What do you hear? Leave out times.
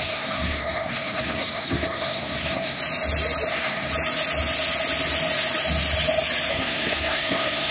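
Electric concrete power trowel with a float disc running on a vacuum-dewatered concrete slab: a steady hiss over a steady motor hum.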